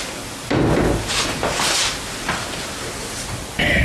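Interior door handling: a knock a little under a second in, then a few light clicks and taps as a closet door is moved and someone steps past an ironing board into the closet.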